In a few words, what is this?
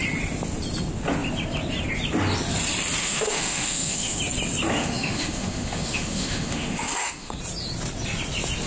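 chicken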